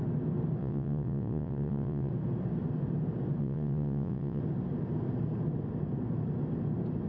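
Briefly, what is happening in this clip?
Steady low drone of a jet airliner in flight, heard inside the cabin: engine and airflow noise.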